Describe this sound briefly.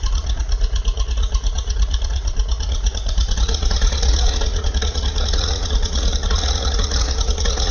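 Zetor tractor's diesel engine running cold just after a hard start in −23 °C frost. It runs steadily.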